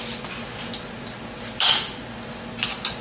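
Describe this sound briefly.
Corded drill with a hole saw cutting into a wooden board.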